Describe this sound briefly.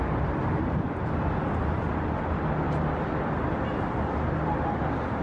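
Steady road traffic noise, a constant rush of passing vehicles with a low engine hum that swells and fades.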